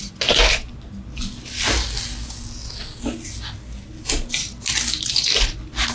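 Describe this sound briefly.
Masking tape being peeled off paper in several slow pulls, each a long, hissy rip, with a couple of sharp clicks in between.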